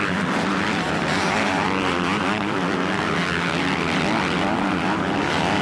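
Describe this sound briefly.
A pack of motocross bikes racing, their engines revving up and down in pitch as riders accelerate through the corners and over the jumps, blending into one continuous drone.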